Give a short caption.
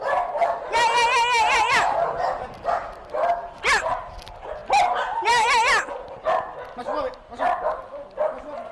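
A large pack of mixed-breed dogs barking and yipping in many short overlapping calls, with whining cries among them.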